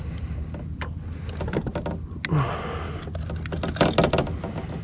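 Clicks, knocks and rattles of a fish lip-grip and landing net being handled against a plastic kayak, with a scraping stretch in the middle and the loudest burst of rattling about four seconds in.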